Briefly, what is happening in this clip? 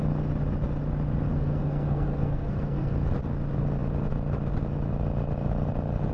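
Motorcycle engine running steadily at highway cruising speed, a constant drone with no change in pitch, over rushing wind noise.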